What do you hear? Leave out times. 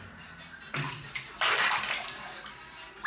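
Bathwater splashing and sloshing as a pet duck swims and dips in a filled bathtub, in a few bursts.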